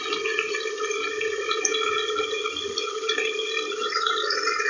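Chicken and potatoes sizzling and crackling in a covered kadai on the stove, over a steady hum of level tones.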